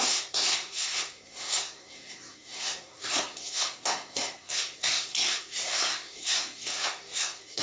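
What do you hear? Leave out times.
Spoon stirring and scraping through a mixture of millet, sugar and melted butter in a plastic bowl.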